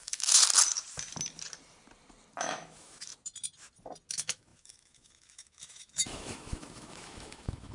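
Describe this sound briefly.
Bench handling noises.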